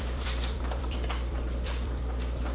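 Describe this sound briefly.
Kids eating fast food at a table: scattered soft clicks and rustles of hands on fries and wrappers, and chewing, over a steady low hum of room noise.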